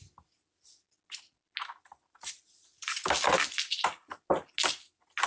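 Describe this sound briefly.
Kittens scrambling on a corrugated cardboard scratcher box and batting at hanging cloth ties: irregular bursts of scratching and rustling with light thumps and clicks, separated by short quiet gaps.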